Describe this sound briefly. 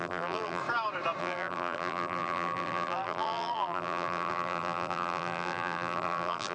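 Traeger pellet grill running, its fan giving a steady hum.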